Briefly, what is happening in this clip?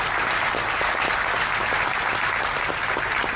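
Audience applauding.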